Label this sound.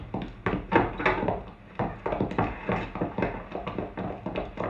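dog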